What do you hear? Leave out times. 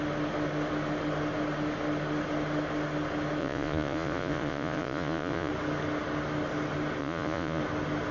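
An engine running steadily with a low hum.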